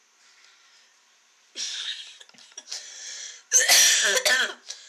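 A man bursting out laughing hard, in loud breathy, explosive bursts, the biggest about four seconds in.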